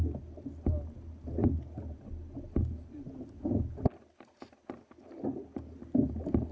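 Small waves lapping and slapping against a kayak's hull in irregular surges, with a few sharp knocks.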